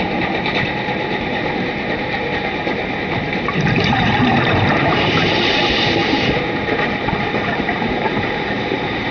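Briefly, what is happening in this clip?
Scuba regulator breathing heard underwater.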